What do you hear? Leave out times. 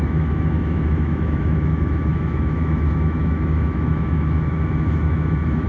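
Cabin noise of an Airbus A320-200 climbing after takeoff, heard from a window seat by the wing: a steady drone of the jet engines and rushing air. A few thin, even whining tones sit on top of the low rumble.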